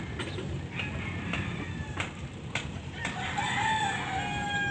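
A rooster crowing: one long call about three and a half seconds in, over steady low background noise with a few sharp clicks.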